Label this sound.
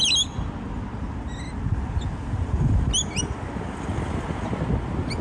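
lorikeet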